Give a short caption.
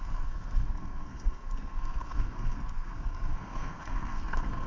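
Electric bike rolling over a gravel path: a steady rumble with scattered crunching clicks from the tyres on the loose stones, and a constant thin whine running underneath.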